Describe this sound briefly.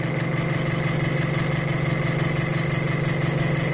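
Electric scroll saw running with no load, its pinned blade moving up and down in a newly fitted blade mount: a steady, loud motor hum with a thin high whine over it.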